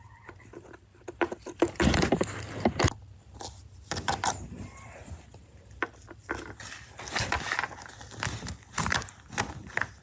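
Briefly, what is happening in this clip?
Small plastic animal figurines being handled, tapped and scraped on a brick ledge: irregular clicks and scratchy rustling.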